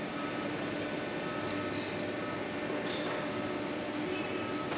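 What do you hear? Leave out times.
Steady din of a busy thrift-outlet sales floor.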